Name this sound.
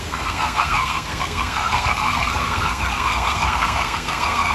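flamingo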